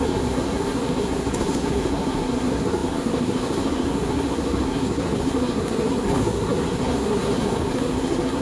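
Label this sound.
engine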